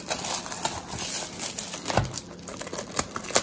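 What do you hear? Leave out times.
Plastic shrink-wrap being torn and pulled off a trading-card hobby box, crinkling and crackling irregularly.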